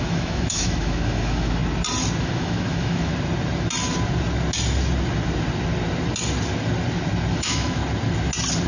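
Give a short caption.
Metal spatula clinking and scraping against a steel wok while stir-frying rice noodles.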